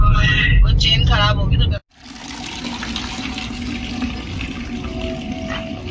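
Low rumble of a car driving, heard from inside the cabin. About one and a half seconds in it cuts off abruptly, and a steady, quieter hiss follows.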